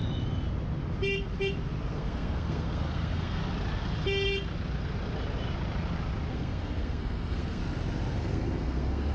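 Motorcycle engine running at low speed in street traffic, with a vehicle horn giving two quick short beeps about a second in and a longer beep a few seconds later. Near the end the engine note rises as the bike speeds up.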